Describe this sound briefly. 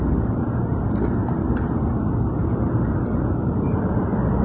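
A few small clicks and rattles from a First Gear die-cast Waste Management front-loader toy garbage truck being moved by hand on a stone floor.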